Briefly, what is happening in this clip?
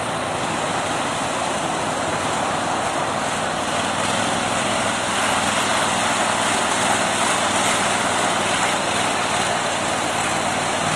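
Max IV six-wheel amphibious ATV's small engine running as the machine drives through swamp water and mud, growing steadily louder as it approaches.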